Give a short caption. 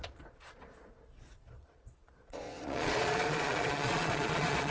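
Corded electric drill with a large Forstner bit boring a faucet hole into a wooden countertop.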